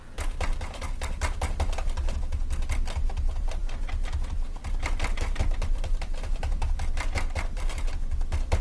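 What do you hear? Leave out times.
A small sponge pounced rapidly on a plastic stencil over a journal page.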